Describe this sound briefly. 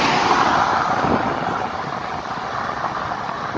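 Road traffic noise heard from a moving motorcycle.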